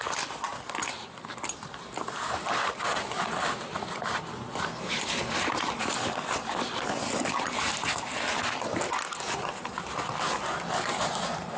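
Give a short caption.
Clothing rustling and scraping against a body-worn camera's microphone during a pat-down search, a dense run of irregular rubs and knocks.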